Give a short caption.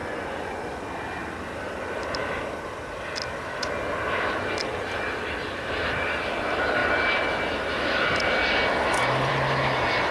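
Dassault Falcon 2000EX business jet landing. The whine of its two Pratt & Whitney PW308C turbofans grows as it comes in over the runway and touches down.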